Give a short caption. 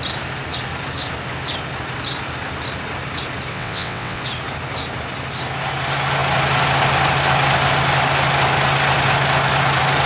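KiHa 38 diesel railcar's engine idling at a standstill, a steady low hum.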